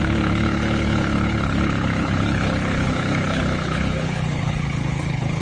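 Motorcycle engine running steadily underway, its note dropping lower about two-thirds of the way through.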